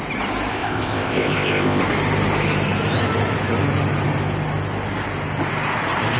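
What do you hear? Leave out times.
A motor vehicle going by outdoors.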